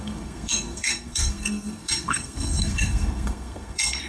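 Spoon clinking against a bowl several times, each light metallic clink ringing briefly; the last comes about four seconds in.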